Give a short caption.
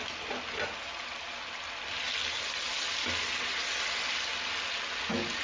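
Potato wedges deep-frying in a pan of hot oil.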